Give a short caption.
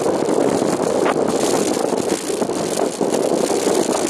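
Bicycle riding along a paved road: a steady rumble of tyre and road noise with frequent small clicks and rattles, the shaking of a camera mounted on the moving bike.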